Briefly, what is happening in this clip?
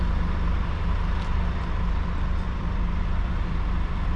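Scania N250UD double-decker bus's diesel engine idling, a steady low hum that does not change.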